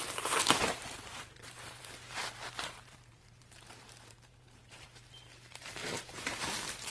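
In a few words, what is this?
bubble wrap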